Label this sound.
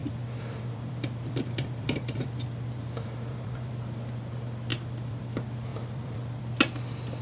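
screwdriver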